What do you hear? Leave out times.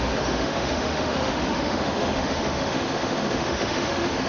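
Rockwool sandwich panel production line running, with a steady, dense mechanical noise from its machinery and rollers as steel sheet feeds through.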